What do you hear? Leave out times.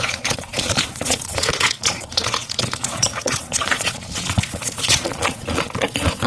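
Close-miked gulping and swallowing of a drink from a glass mug. After a quieter pause.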